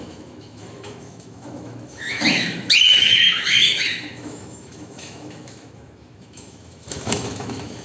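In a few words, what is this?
cockatiel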